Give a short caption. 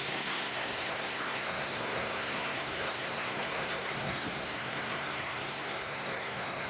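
Tractor-driven maize thresher running: a loud, steady rushing din with a strong high hiss as corn cobs are fed through it.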